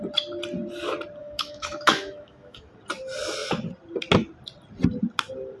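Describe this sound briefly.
Close-up eating sounds of bisukol snails in their shells being sucked out and eaten: irregular sharp slurps, shell clicks and chewing.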